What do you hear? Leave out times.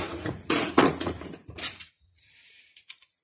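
A screwdriver and the plastic housing of a dismantled chainsaw handled on a steel workbench.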